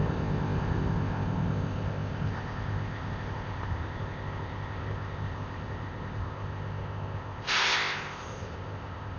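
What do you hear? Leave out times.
Diesel semi truck running and pulling away across a trailer yard, its rumble gradually growing fainter.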